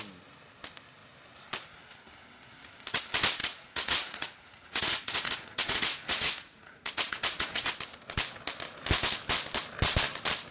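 Ground fountain firework spraying sparks with rapid crackling. The crackling is sparse at first, then dense and nearly continuous from about three seconds in, with a few louder pops near the end.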